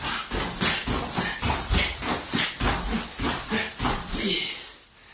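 A karateka doing rapid knee raises, one after another: the stiff cotton karate gi swishes and the feet touch down on the floor about three times a second. The strokes stop a little before four and a half seconds in.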